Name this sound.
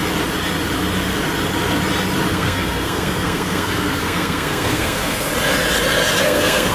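gas torch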